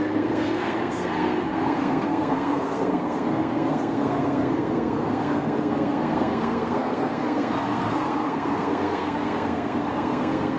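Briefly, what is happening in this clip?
Race trucks' engines running around the track. It is a steady, loud drone whose pitch rises and falls gently as they circle.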